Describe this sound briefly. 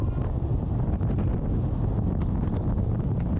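Passenger express train running, with a steady rumble and wind buffeting the microphone.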